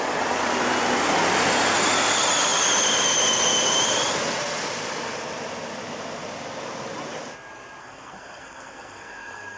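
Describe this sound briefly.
City bus (LiAZ-5256) heard from inside: the engine note falls slowly as the bus slows.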